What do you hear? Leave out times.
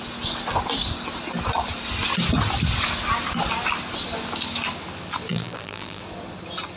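Close-up eating sounds of a man slurping and chewing instant noodles in broth: wet sucking slurps and mouth noises coming in irregular bursts with pauses, a few of them louder.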